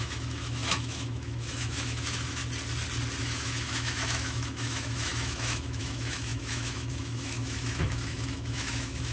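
Clear plastic bag crinkling and rustling as it is handled, in irregular crackles, over a steady low hum.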